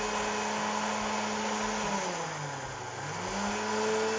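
Countertop jug blender puréeing cooked zucchini, leek and potato into a soup, its motor running steadily. About two seconds in the motor note drops, then speeds back up to its earlier pitch.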